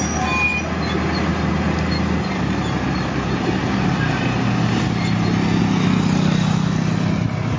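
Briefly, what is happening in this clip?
Heavy diesel engines of a loaded dump truck and nearby earthmoving machinery running steadily.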